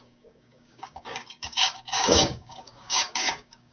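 Rustling and rubbing noises in three short bursts, starting about two seconds in, with the middle one the loudest.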